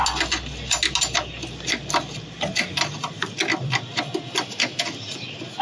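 Hand tools clicking and knocking against metal in a run of irregular sharp clicks while a suspension bolt is worked loose, with a low hum underneath that fades out about two and a half seconds in.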